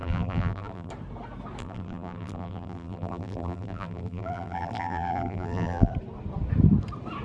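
A rooster crowing once, a pitched call about a second and a half long starting around the middle, with a few low thuds near the end.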